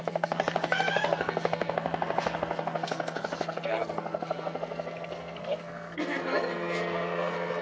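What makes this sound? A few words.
helicopter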